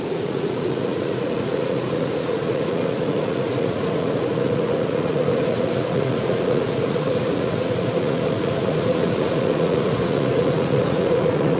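Automatic car wash heard from inside the car: water spraying over the body and the steady rush of the air-drying blowers, slowly growing louder as the car moves toward the blowers. The hiss of the spray drops away near the end as the car reaches the dryers.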